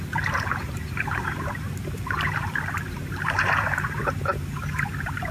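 Small splashes and water lapping, from a kayak on calm water, over a steady low hum.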